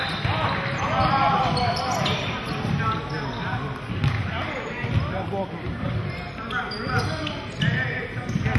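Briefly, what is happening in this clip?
Basketball bouncing on a hardwood gym floor during a game, with scattered voices of players and spectators echoing in the large hall.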